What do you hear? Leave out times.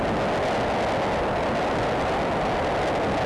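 Motorcycle riding at a steady cruise: the engine and rushing wind on the microphone make a loud, unchanging noise.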